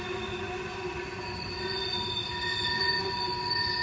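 Empty coal hopper cars rolling past, their wheels squealing in several steady high tones that fade in and out over a low rumble of wheels on rail. This is the flange squeal of freight-car wheels grinding through a sharp curve.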